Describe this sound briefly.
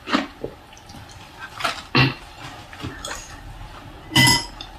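Close-up eating sounds.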